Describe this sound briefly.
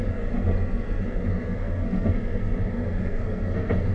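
Running noise inside a diesel railcar under way: a steady rumble and engine drone, with scattered knocks from the wheels on the track.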